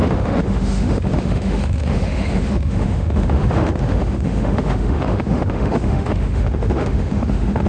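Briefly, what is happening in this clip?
Bus moving at speed, heard from inside the passenger cabin: a steady drone of engine and road noise, with wind buffeting the phone's microphone at the window.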